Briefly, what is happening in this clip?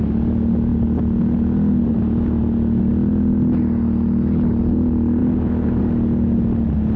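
Can-Am ATV engine running steadily while riding at low, even speed, its drone holding a nearly constant pitch with small rises and dips.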